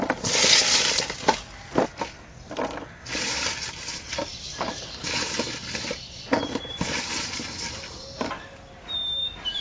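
Pieces of raw mango coated in salt and turmeric being moved by hand from a steel bowl onto a woven bamboo tray: a run of irregular soft taps and clinks as they drop onto the bamboo and knock against the bowl. A bird chirps a few times near the end.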